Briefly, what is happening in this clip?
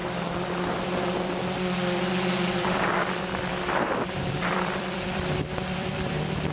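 Quadcopter drone's electric motors and propellers buzzing steadily in flight.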